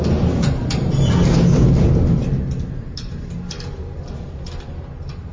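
Rubbing and scraping from a wall-mounted vending machine cabinet being worked into place against the wall, loudest about one and a half seconds in. After it come a few light clicks and ticks as it is fixed with screws.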